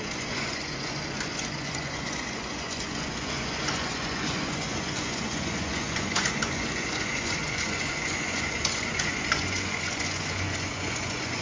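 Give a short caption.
Model streetcars running on the layout: a steady small-motor hum with a thin whine, and scattered light clicks from the wheels on the track.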